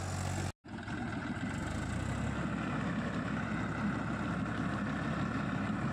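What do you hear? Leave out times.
Tractor diesel engine running as the tractor drives through a flooded canal, water churning around the front wheels.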